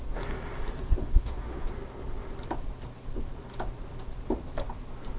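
Suzuki GSX 600F front brake lever being pumped by hand, giving short, sharp clicks about twice a second, while the brake system is bled and pressure is built up in the master cylinder.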